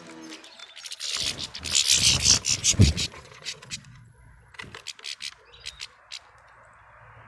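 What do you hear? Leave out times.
Goldfinches pecking and cracking sunflower seeds.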